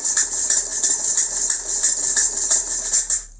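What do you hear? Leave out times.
Hand-cranked sewing machine stitching.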